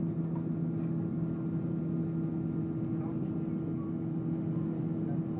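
Airliner cabin noise during the climb after takeoff: the jet engines run steadily under an even rush of airflow, with a constant low two-note hum.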